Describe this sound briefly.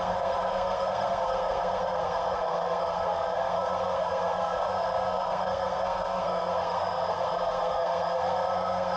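Multirotor drone's electric motors and propellers running in flight, heard close from the onboard camera: a steady, even whine made of several tones over a constant hiss.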